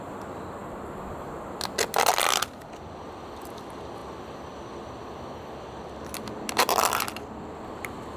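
A soup spoon scraping and clinking against a plastic sauce tub while scooping sauce, in two short rattling bursts, about two seconds in and again near seven seconds, over a steady low background hiss.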